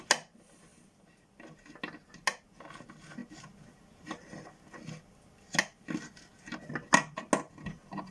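Scattered light clicks and knocks with some rubbing: hands and the camera handling a wooden box close to the microphone. The sharpest clicks come in the last three seconds.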